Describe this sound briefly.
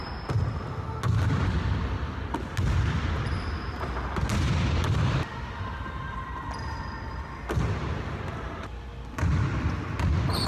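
Basketballs bouncing on a hardwood gym floor: sharp thuds at irregular spacing that ring out in a large hall. There are a few short high squeaks and several longer noisy stretches between the bounces.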